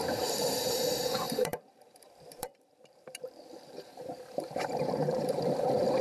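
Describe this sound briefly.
Scuba diver breathing through a regulator underwater.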